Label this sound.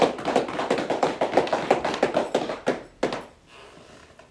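clapping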